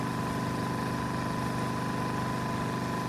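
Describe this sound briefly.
Steady hum of a small engine-driven portable generator running.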